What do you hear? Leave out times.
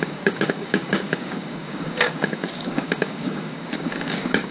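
A screwdriver and small screws clicking and tapping against a motorcycle headlight's metal bezel and a plastic fly screen as the screen is fitted. The clicks come irregularly, in a few clusters of quick taps.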